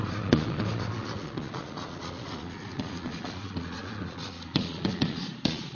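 Chalk writing on a chalkboard: a run of short scratching strokes and light ticks as words are written out, with a few sharper taps near the end.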